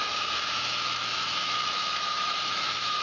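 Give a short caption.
Keck-Gonnerman steam traction engine running under belt load, driving a sawmill, a steady mechanical din.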